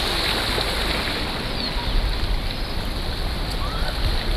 石雨傘漁港, Chenggong Township - Small fishing port
Small fishing port, Sound of the waves, The weather is very hot